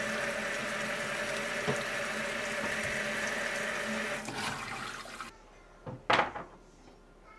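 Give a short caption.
Tap water running into a stainless steel sink over raw chicken pieces in a metal colander as they are rinsed, with a few sharp knocks from handling.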